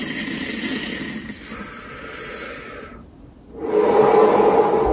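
A long breath drawn in through a Brunnmatt glass essential-oil inhaler, the air bubbling softly through the oil inside, then after a short pause a shorter, louder exhale.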